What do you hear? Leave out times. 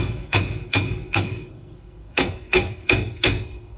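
Hammer blows on the seized rear brake drum of a 1963 Studebaker Lark, stuck from the car sitting for a long time.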